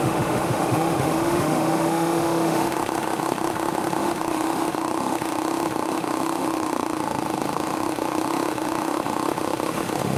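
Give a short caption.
Quad (ATV) engine running steadily throughout.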